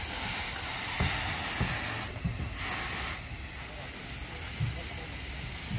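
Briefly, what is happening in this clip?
Fire hose water stream hissing as it is sprayed onto smouldering, charred shed debris, with a few small knocks.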